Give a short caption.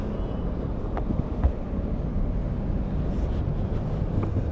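Steady low rumble of vehicle engines, with traffic passing on the road.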